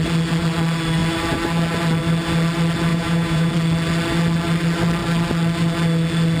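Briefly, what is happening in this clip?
XAircraft X650 V4 quadcopter's brushless motors and propellers droning steadily in flight, heard close up from the camera on the airframe. The pitch wavers slightly as the throttle shifts.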